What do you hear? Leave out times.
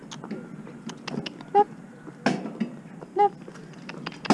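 Pony's hooves clip-clopping at a walk on a paved lane, with knocks and rattles from the cart and harness.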